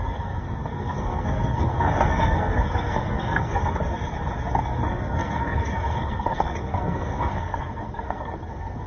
Fence, Yeatman, Missouri, USA - Chain Link Fence
Contact mic attached to a chain link fence on concrete platform from abandoned gravel dredging operation overlooking Meramec River. Wind is blowing through the fence and branches of trees and other plants growing through the fence.
Missouri, United States of America, 31 October